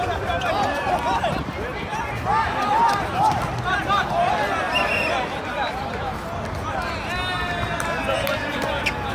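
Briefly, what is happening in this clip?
Players and onlookers shouting short calls over each other through a volleyball rally, with a few sharp slaps of hands striking the ball.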